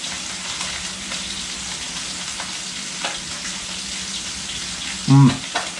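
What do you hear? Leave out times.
Fish fillets frying in butter in a pan, a steady sizzle.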